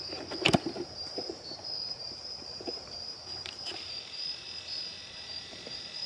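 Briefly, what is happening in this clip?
Insects trilling steadily on one high pitch.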